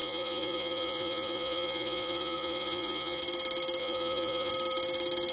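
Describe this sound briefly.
The rumble of a passing train fades out.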